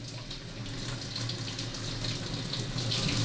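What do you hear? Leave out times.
Water running from a quarter-turn kitchen mixer tap into a stainless steel sink.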